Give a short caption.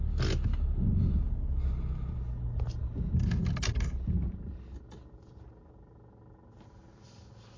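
A motor vehicle's engine running with heavy low road rumble while driving.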